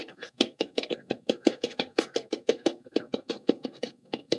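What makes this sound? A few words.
tapping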